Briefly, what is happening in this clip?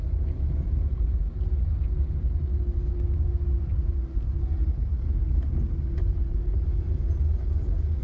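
Steady low rumble of a car driving slowly through town streets, with engine and road noise heard from inside the car.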